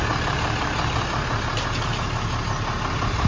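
6.7-litre Cummins turbodiesel straight-six idling steadily, heard from inside the cab as a low rumble, with a couple of short knocks right at the start.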